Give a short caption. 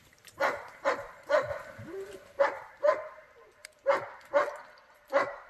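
A dog barking repeatedly.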